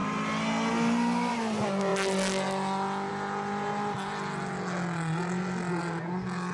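Rally car engine at high revs passing close by: its note drops as it goes past about one and a half seconds in, with a brief hiss just after. It then holds a steady high-revving note as it pulls away down the road.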